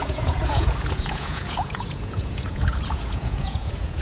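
Water trickling and dripping from a wet fine-mesh net as it is lifted and handled at a pond's edge, with small scattered crackles and a low rumble underneath.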